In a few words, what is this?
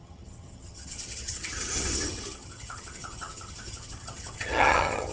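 breathing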